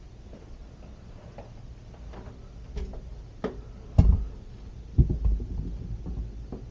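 A few light clicks, then a loud knock and a second heavy thump about a second later: a multi-paned glazed hallway door being unlatched and pushed open.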